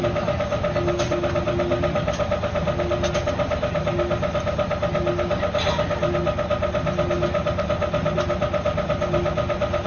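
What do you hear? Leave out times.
Isuzu Erga city bus engine running steadily at an even pitch, heard from inside the bus, with a constant hum.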